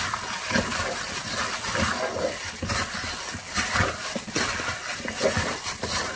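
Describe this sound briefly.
A plastic-gloved hand kneading raw chicken wings with a dry spice rub in a bowl: the glove crinkles and rustles and the meat squishes.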